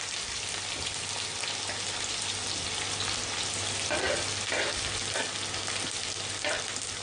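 Sliced onions sizzling steadily in hot oil in a non-stick frying pan, freshly added to the oil with whole spices, with a few brief louder noises in the second half.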